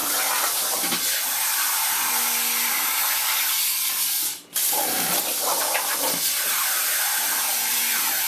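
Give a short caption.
Hypertherm Powermax65 plasma torch cutting 3/16-inch mild steel: after a few clicks.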